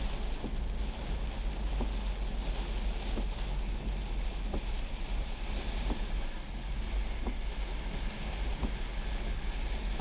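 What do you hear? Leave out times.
Rain pattering on a moving car's windshield and roof over steady road and wind rumble, heard from inside the car.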